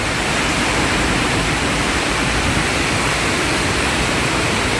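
Heavy rain pouring down, a steady even hiss.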